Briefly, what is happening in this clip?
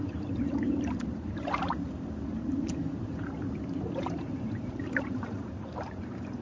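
Underwater ambience.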